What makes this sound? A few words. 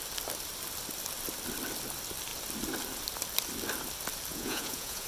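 knife scraping wood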